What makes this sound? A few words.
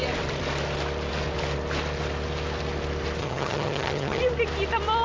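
boat engine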